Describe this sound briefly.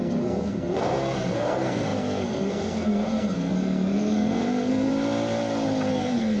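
Sportbike engine revving hard during stunt riding, its pitch sweeping up and down in long waves as the throttle is worked through wheelies and rear-wheel circles.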